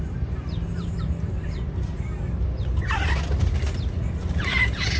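Black-naped oriole's wings flapping as it leaves its perch: a short noisy flurry about three seconds in and another about four and a half seconds in. Faint short high chirps come before them.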